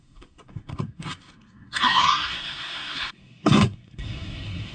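A few light clicks and taps from a hand handling fittings, a pitched tone that dips then rises for about a second, a single loud thump, then a steady hiss.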